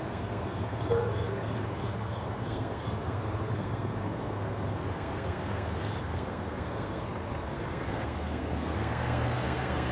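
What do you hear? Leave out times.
Steady high-pitched insect chorus, crickets or similar, shrilling over a low steady hum and tape hiss.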